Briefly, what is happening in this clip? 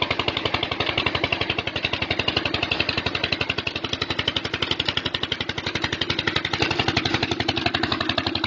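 25 hp Petter diesel engine running steadily under load, driving a tubewell water pump, with an even, fast firing beat.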